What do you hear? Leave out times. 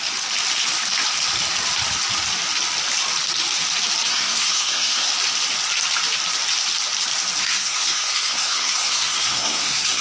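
Steady heavy rain falling on a muddy yard, with many individual drops pattering and water dripping from the edge of a roof.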